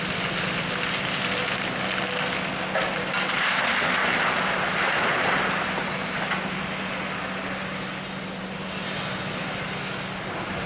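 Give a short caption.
Heavy diesel excavator engine and hydraulics working while digging and loading rock.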